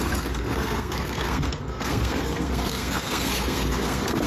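Plastic packaging crinkling and rustling as it is handled.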